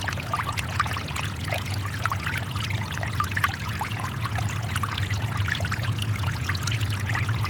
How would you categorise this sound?
Soundscapes > Nature